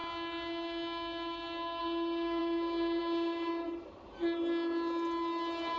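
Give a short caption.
Indian Railways express train running through a station at speed.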